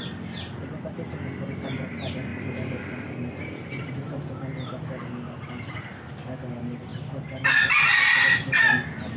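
A rooster crows once, loudly, near the end: a long call ending in a short final note. Faint, short, high chirps of small birds come and go before it.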